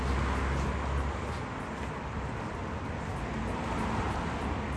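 City street ambience with traffic noise, with a stronger low rumble in the first second or so.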